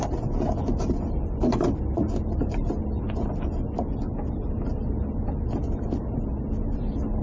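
Small parts being handled on a workbench: faint clicks and taps, with a few sharper ones about one and a half to two and a half seconds in, over a steady low hum.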